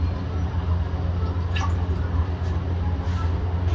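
Milk being poured into a small stainless steel saucepan, over a steady low hum.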